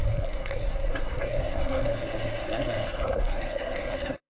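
Sea water sloshing and splashing at the surface, heard through a camera half in the water, with a few knocks; it cuts off suddenly near the end.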